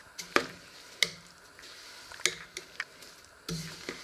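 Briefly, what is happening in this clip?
A metal spoon stirring halved plums and sugar in a stainless steel pot, scraping the sides and bottom.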